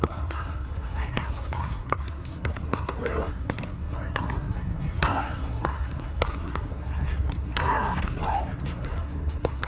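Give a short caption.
Sharp plastic pops of pickleball paddles hitting the ball and the ball bouncing on the hard court, scattered at irregular times, over people talking and a steady low rumble.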